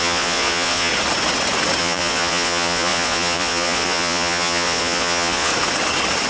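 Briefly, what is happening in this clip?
Steady rushing noise of running water.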